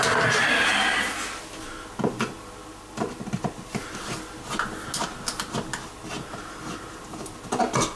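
Screwdriver clicking and scraping against the screws and metal frame of a flush-mounted wall light switch as it is being unscrewed. It opens with a burst of rustling and clatter, then irregular small clicks, with a quick cluster of louder clicks near the end.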